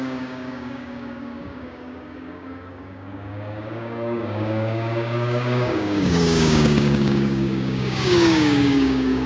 Brands Hatch GP Circuit, West Kingsdown, Longfield, UK - british superbikes 2004 ... superbikes ...
british superbikes 2004 ... superbikes qualifying two ... one point stereo mic to minidisk ...